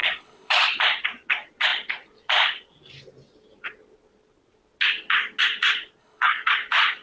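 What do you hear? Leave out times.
Chalk writing on a blackboard: quick scratchy strokes and taps in clusters.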